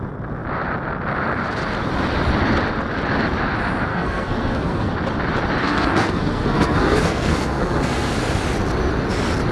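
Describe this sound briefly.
Rushing airflow over the onboard camera of a radio-controlled glider in flight, with no motor running, swelling and easing as the plane swoops and turns.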